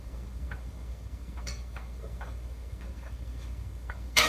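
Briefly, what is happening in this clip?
Scattered light clicks and taps at an irregular pace.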